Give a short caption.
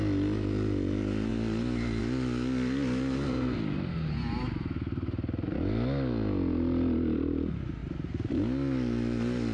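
Dirt bike engine racing, its pitch climbing and dropping again and again through the revs, with a near-constant rattle of the bike over rough ground.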